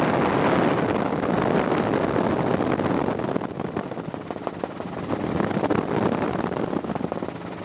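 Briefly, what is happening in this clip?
Helicopter in flight, heard from aboard: continuous rotor and engine noise.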